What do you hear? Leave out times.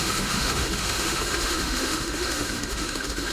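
Water draining from a fire-sprinkler pipe in a thin stream and splashing steadily into a plastic bucket, gradually getting quieter.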